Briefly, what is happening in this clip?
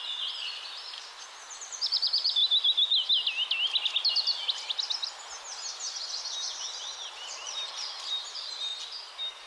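Songbirds singing at dawn.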